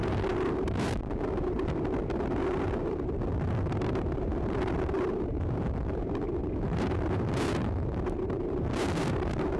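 Loud, muffled underwater water noise picked up by a camera in its housing while snorkeling: a steady low rumble and hum, with a few brief hissing splashes.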